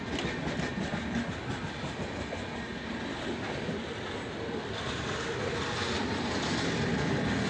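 Passenger coaches of an Indian Railways express train rolling past, their wheels clattering on the rails, getting louder after about six seconds.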